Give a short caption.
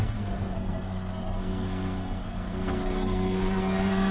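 In-cabin sound of a Spec E46 BMW race car's straight-six engine working hard at high revs, its pitch falling and climbing several times with braking, shifting and acceleration.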